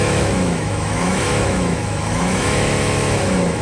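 Mercedes Sprinter turbo-diesel engine revved in park from inside the cab, its pitch rising and falling several times as the revs climb to near 4000 rpm. With the limp-mode codes (P0299 turbo underboost, P2610) cleared, it now revs freely past the 3000 rpm cap it was held to in limp mode.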